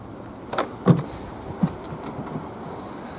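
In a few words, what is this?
boot floor cover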